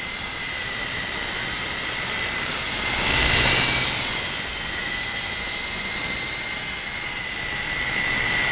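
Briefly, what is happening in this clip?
Small coaxial twin-rotor toy RC helicopter's electric motors and rotors.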